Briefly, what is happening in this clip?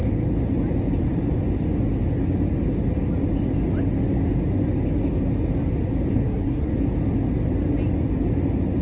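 Steady cabin noise inside an Airbus A320 on approach: a loud, even rumble of jet engines and airflow over the fuselage, heavy in the low end and unchanging throughout.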